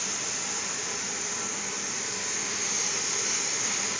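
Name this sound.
spray gun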